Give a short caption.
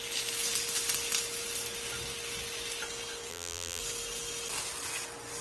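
Sliced shiitake mushrooms frying in an oiled pan, with a soft, fine sizzle and crackle.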